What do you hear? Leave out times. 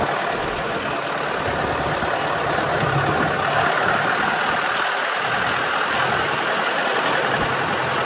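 Jeep engine running as it drives, with wind and road noise rushing past.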